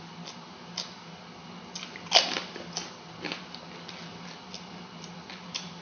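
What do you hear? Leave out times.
A person eating fried fish and rice by hand close to the microphone: chewing and crunching, with scattered sharp mouth clicks.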